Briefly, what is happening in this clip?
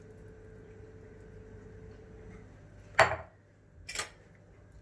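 Kitchen dishes and metal utensils clinking.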